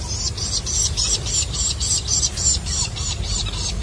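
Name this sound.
chirping animal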